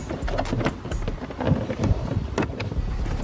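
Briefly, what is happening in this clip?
Plastic trunk sill trim of a Toyota 86/BRZ being pried and pulled up by hand: a series of sharp clicks and knocks from the trim and its clips.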